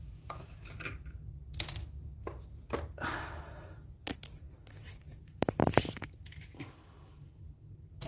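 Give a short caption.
Handling noise from a handheld phone: scattered taps, rubs and rustles against its microphone.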